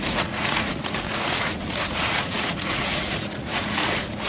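Crumpled newsprint crinkling and rubbing over a wooden picture frame in quick, irregular wiping strokes, taking off a fresh coat of black spray enamel.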